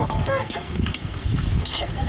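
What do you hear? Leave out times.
A metal spoon stirring and scraping chopped onions, ginger, garlic and green chillies as they sizzle in oil and ghee in a wok, with repeated short scrapes and knocks of the spoon against the pan.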